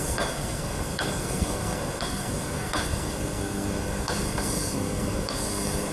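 Chalk tapping against a blackboard six times at uneven intervals, marking the dots of a drawn diagram. There is a brief chalk scrape about three-quarters of the way through, and a low steady hum underneath.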